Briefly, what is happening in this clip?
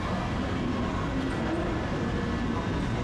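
Steady din of a busy indoor food market: indistinct crowd chatter blended with the constant hum of fans and stall equipment into an even rumble.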